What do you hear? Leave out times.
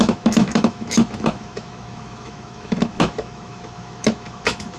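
A metal wrench clicking against a bolt head as a bolt is tightened through a plastic wagon tub.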